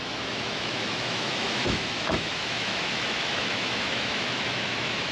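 Steady rushing hiss of wind outdoors, with two short knocks close together about two seconds in.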